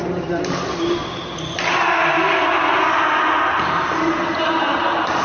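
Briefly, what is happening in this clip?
Badminton rackets striking a shuttlecock in a rally.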